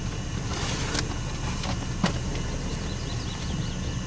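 Steady low rumble of a car heard from inside the cabin, with a single sharp click about two seconds in.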